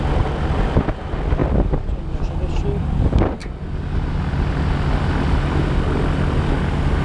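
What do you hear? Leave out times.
AutoGyro MTOsport gyroplane's engine and pusher propeller running steadily at low taxi power.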